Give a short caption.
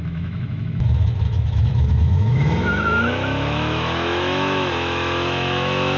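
V8 car engine in a power skid: a low rumble.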